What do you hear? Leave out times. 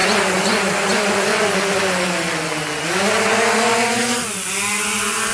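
Small quadcopter camera drone's propellers buzzing as it spins up and takes off, the pitch rising and falling again and again as the throttle changes.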